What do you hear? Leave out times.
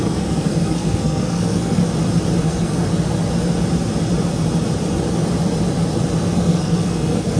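The Rolls-Royce (Allison) 250 turboprop of a Cessna P210 Silver Eagle running steadily, heard from inside the cockpit: an even drone with a strong low hum.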